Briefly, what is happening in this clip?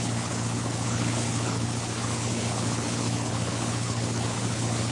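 27-foot cabin cruiser's 50 HP diesel engine running steadily at cruising speed, heard on board, over the constant rush of water in the stern wash.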